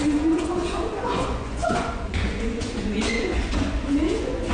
ITÜ Architechture bldg survey, Corridor 3
sonic survey of 18 spaces in the Istanbul Technical University Architecture Faculty